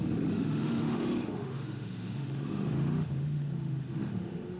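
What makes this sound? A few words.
motorcycle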